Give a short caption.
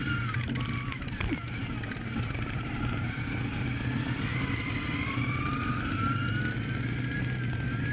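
Racing ride-on lawn mower engine running hard at high revs, heard from on board, with a high whine that rises and falls over and over as the mower speeds up and slows.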